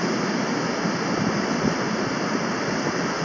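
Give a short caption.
Swollen river water pouring over a weir: a steady, even rush of churning water, the river in spate after heavy rain.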